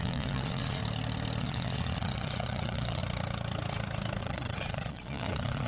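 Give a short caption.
Tractor engine running steadily.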